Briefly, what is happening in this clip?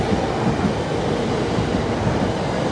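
E231 series electric commuter train departing and accelerating. Its traction motors whine, rising in pitch as it gathers speed, over a steady rolling rumble. The wheel and rail noise grows louder.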